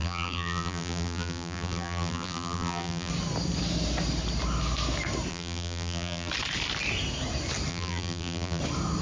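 Footsteps of a person walking outdoors, heard as scattered soft steps, with faint short calls in the background and a steady low hum.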